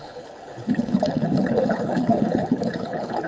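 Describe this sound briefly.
A scuba diver breathing through a regulator underwater.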